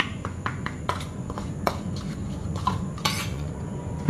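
A spoon clinking and scraping against a small bowl while stirring rice flour into a wet paste: irregular light taps, with a longer scrape near the end.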